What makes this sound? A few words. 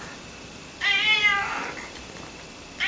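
cat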